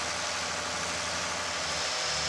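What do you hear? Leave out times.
Truck-mounted exploration drill rig running: a steady engine drone with an even hiss over it.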